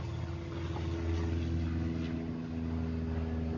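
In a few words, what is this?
engine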